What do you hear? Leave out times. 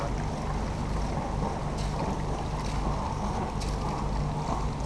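Narrowboat's diesel engine running steadily as the boat moves slowly ahead, a low even hum.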